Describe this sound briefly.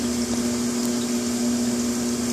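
Reef aquarium pumps running with water flowing: a steady hum with a hiss, and a few short clicks scattered through it.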